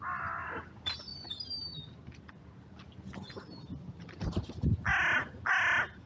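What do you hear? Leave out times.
Carrion crows cawing.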